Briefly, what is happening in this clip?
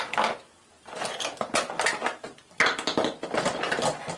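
Thin vacuum-formed plastic packaging tray crackling and popping as hands press toy plastic furniture out of it, in dense bursts of sound.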